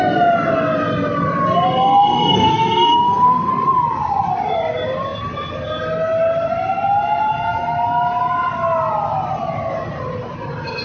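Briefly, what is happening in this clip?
Fire truck sirens wailing, several overlapping at once, each slowly rising and falling in pitch, over the low noise of street traffic.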